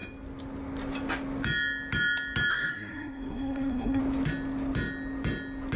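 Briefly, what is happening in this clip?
Hand hammer striking a red-hot iron bar on the anvil horn, forging it into a wall hook.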